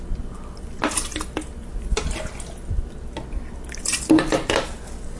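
Metal ladle scooping shredded jelly from a stainless steel pot, clinking against the pot: single sharp clinks about a second and two seconds in, then a quick run of louder knocks about four seconds in.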